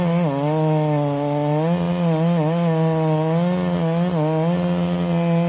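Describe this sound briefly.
Husqvarna 395 clone chainsaw, a big two-stroke, running flat out through a log.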